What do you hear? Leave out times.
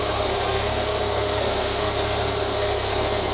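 BMW motorcycle engine idling steadily.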